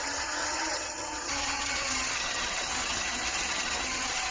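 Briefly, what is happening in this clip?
Dremel-style rotary tool spinning a brass wire brush against a starter solenoid's terminal contact, scrubbing off corrosion.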